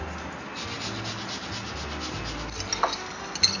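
Fresh ginger rubbed across a small handheld grater, a soft steady grating, then a few light clicks of a metal spoon against a ceramic bowl near the end.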